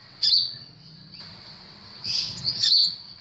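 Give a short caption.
Van Hasselt's sunbird (kolibri ninja) singing.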